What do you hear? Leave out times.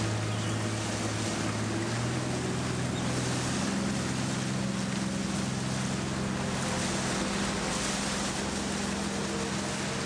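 Fishing boat's engine running steadily under wind and sea noise.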